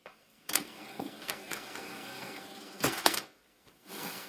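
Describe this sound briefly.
A LEGO-built useless machine at work, over and over: a small motor whirs and gears rattle as the arm pushes out of the lid to flip the toggle switch back off, with sharp clicks from the switch and lid.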